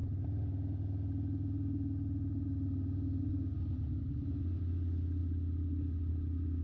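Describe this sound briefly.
Kawasaki Vulcan 900 Classic's V-twin engine running steadily at low cruising speed, its pitch shifting a little with the throttle.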